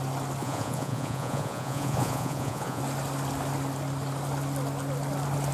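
Small waves lapping and splashing in shallow sea water, over a steady low motor hum that does not change.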